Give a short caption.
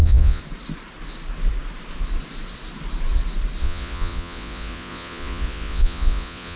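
Insect chirping.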